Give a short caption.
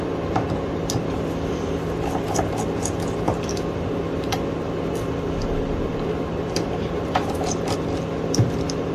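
Small, irregular clicks and taps of a screwdriver and gloved fingers on an opened smartphone's frame and internal plates as the wireless charging module's screws are undone, over a steady low hum.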